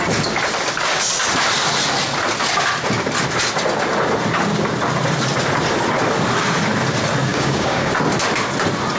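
A 1961 Double Diamond 5-pin bowling pinsetter running: a loud, steady mechanical clatter of its chains and moving parts, with many sharp clicks and knocks.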